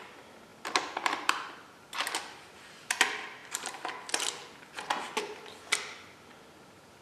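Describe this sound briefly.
Aluminium handguard bar, bar-end mounting bolt and plastic hand shield clicking and clacking as they are handled and fitted together: a run of sharp knocks and small rattles, some in quick clusters.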